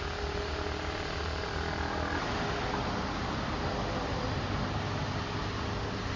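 Rolls-Royce Trent 500 jet engines of an Airbus A340-600 airliner running as it rolls along the runway, a loud, steady jet noise that grows fuller and brighter about two seconds in.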